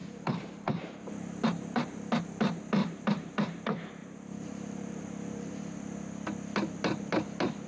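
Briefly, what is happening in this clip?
A hammer driving nails into pallet-wood boards.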